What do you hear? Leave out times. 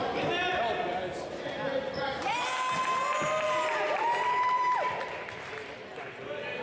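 A basketball bouncing on a hardwood gym floor.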